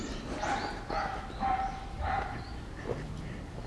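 An animal calling over and over, about two short calls a second.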